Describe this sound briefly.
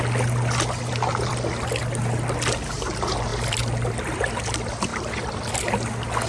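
Kayak paddle dipping and splashing in river water.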